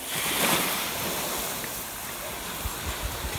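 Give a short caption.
Small waves washing up on a sandy beach.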